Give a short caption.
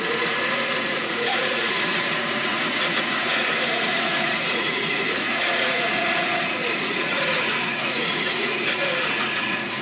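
Bench band saw running and cutting lengthwise along a hickory ax handle, a steady saw noise with a whining tone that wavers up and down as the wood is fed.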